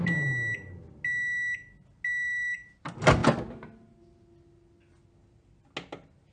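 Microwave oven finishing its cycle: the running hum winds down, then three high beeps of about half a second each. A loud clunk follows as the door latch pops open, then a few light clicks near the end.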